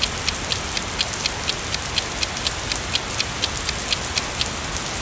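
Toaster oven's wind-up mechanical timer ticking steadily, about four ticks a second, over a steady hiss. The ticks fade about four and a half seconds in.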